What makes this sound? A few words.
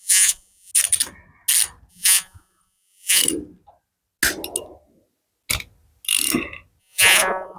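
ratchet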